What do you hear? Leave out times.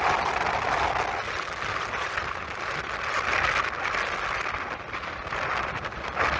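Storm wind and choppy waves breaking against a rocky shore.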